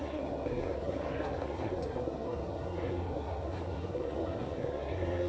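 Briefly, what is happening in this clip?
Racing motorcycle engine idling steadily, a constant low engine note under faint voices.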